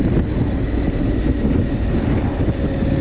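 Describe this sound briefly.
Triumph Scrambler 900's parallel-twin engine running steadily at cruising speed, with wind rushing over the microphone.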